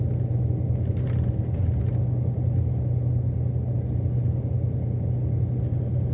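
Steady low rumble of a moving vehicle heard from inside its cabin, with a faint click about a second in.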